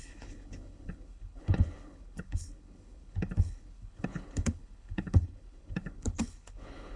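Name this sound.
computer mouse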